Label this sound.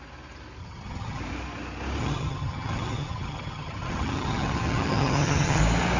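tractor engine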